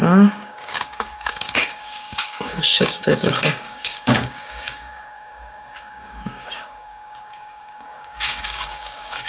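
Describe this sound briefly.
Scissors snipping cardstock, with paper rustled and handled in a series of short clicks and rustles; a faint steady tone sounds underneath.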